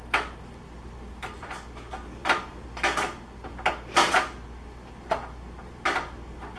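Wire pet playpen rattling and clanking in irregular knocks as a cat and a dog paw and push at its bars.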